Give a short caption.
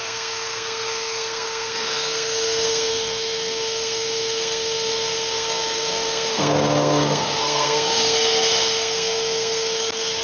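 CNC router spindle running with a steady whine while a carbide end mill mills holes in galvanized steel sheet, with compressed air hissing from the nozzles to clear chips and cool the bit.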